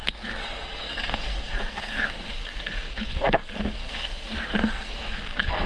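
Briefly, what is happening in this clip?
Surf water rushing and splashing right against a waterproof action camera.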